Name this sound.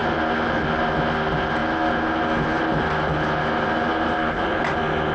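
machine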